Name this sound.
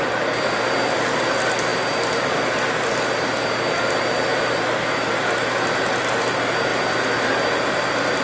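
vacuum cleaner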